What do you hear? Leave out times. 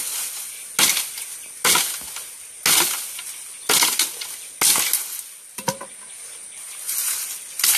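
Machete chopping dry branches.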